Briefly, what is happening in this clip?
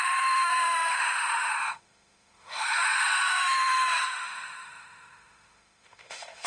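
Recorded yelling of Kamen Rider Ouja played through the small speaker of a CSM V Buckle toy belt.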